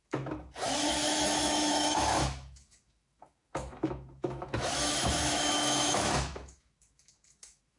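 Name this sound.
drill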